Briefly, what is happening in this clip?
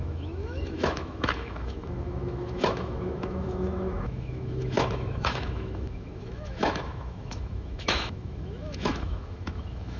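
Tennis balls being struck by a racket and bouncing on a hard court: a string of sharp pops and thwacks at uneven intervals.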